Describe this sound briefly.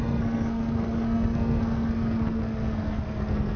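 Motorcycle engine running at a steady cruise, a constant drone that holds one pitch, under a heavy rush of wind and road noise.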